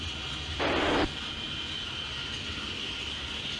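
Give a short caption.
Freight train of refrigerated boxcars rolling past.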